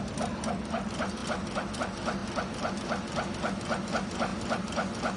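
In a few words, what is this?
thread rolling machine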